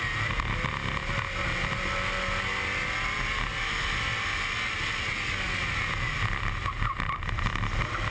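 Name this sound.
car engine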